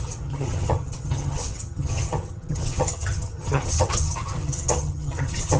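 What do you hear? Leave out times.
Tap water running into a stainless steel bowl in a metal sink while hands scrub and squeeze a raw pork neck with coarse salt, with short wet squelches and knocks against the bowl.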